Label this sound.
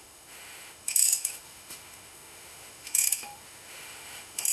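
ratchet wrench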